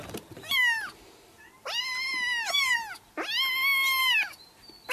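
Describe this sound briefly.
Kittens meowing.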